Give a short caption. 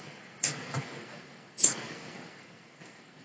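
A few faint, sharp computer mouse clicks, about five, spaced irregularly over near silence.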